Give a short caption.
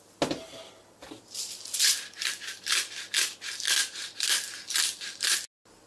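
Salt-and-pepper shaker shaken over raw chicken tenderloins.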